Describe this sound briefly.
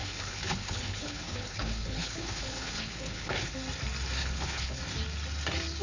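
Chicken thigh pieces with onion, tomato and curry powder sizzling in a nonstick wok as a spatula stir-fries them, the spatula repeatedly scraping and knocking against the pan.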